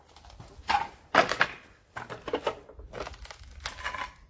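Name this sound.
footsteps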